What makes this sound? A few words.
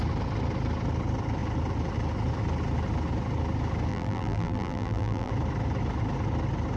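bus engine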